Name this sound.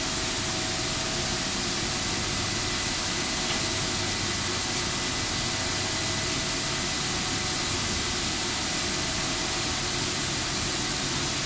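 hiss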